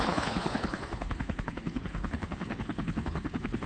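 Helicopter rotor chopping steadily, about eight beats a second, while a noisy wash fades out during the first second.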